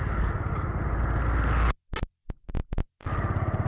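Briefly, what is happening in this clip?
Engine of the vehicle carrying the microphone running steadily on the move, under heavy wind rumble.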